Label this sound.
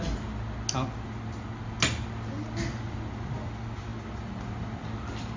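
buzzer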